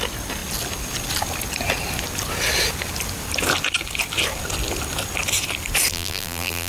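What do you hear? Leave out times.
Close-up eating sounds of soft, gelatinous stewed pork leg: wet chewing and lip-smacking.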